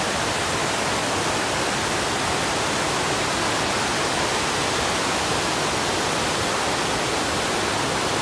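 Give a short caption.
Steady rush of water from Fukiware Falls, a wide, low waterfall, and the rapids pouring over its bedrock riverbed.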